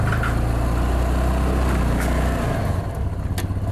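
Yamaha side-by-side UTV on snow tracks, its engine running steadily under load as it drives up onto a trailer, the engine note easing about two-thirds of the way through. Two sharp clanks come from the tracks and trailer along the way.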